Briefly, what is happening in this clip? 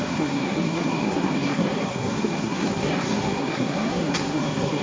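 Steady hiss of gulab jamun dough balls deep-frying in a wok of oil over a gas burner, running evenly throughout with a few small clicks and ticks.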